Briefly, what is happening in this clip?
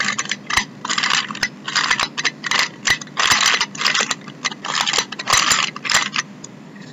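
Plastic 3×3 Rubik's Cube layers being twisted rapidly by hand, one quick clacking turn after another as the same four-move sequence is repeated.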